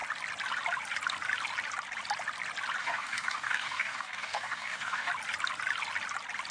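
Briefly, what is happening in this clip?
Gentle flowing water trickling steadily, with fine splashing detail and no change in level.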